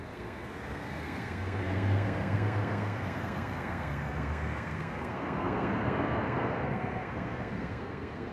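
Subway train running on the elevated steel structure, a steady rumble that swells about one and a half seconds in and again around five and a half seconds in.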